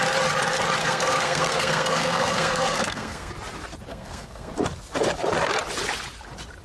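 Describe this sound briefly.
Hand-cranked ice auger drilling through lake ice.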